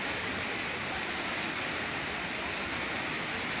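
Muddy floodwater rushing and churning through a swollen river channel: a steady, loud rush of water.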